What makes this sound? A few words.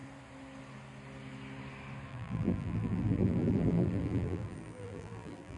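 wind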